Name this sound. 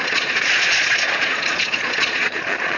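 jet roar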